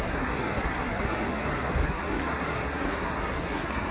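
Steady outdoor noise of wind and surf on the beach, with the wind buffeting the microphone into a low rumble.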